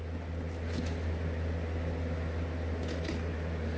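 Steady low hum with a few faint knocks and light rubbing of cardboard as a boxed item is slid out of a cardboard shipping carton.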